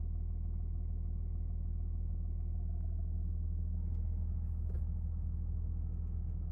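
Dodge Ram's Cummins inline-six turbo-diesel idling steadily, heard from inside the cab, with a deep, even rumble. The level drops slightly near the end.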